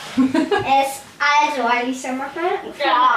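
Only speech: young girls talking.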